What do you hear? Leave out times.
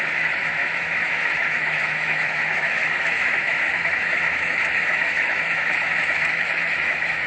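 Kubota DC-60 combine harvesters running steadily while harvesting rice.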